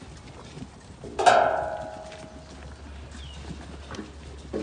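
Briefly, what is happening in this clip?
Zwartbles sheep and lambs milling about.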